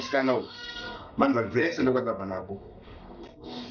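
A man talking, with a brief high-pitched bleat from an animal about a second in.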